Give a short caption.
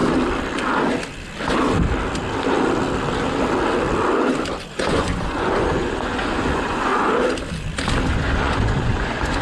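Mountain bike rolling fast over a loose gravel and dirt trail: steady tyre noise and bike rattle.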